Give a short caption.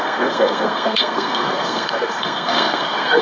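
Outdoor youth football match: faint voices of players and onlookers over a low background.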